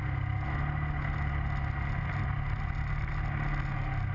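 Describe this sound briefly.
ATV engine running close by, fitted with snow tracks, with a steady low drone.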